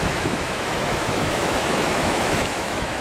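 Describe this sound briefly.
Steady rush of sea surf and choppy swell breaking, with wind buffeting the microphone.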